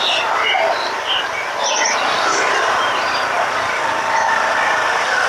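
Many caged songbirds chirping, with short scattered calls, over a motor scooter running and street noise.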